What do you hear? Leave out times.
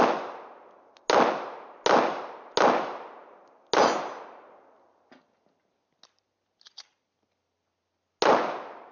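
Pistol shots fired through a USPSA course of fire.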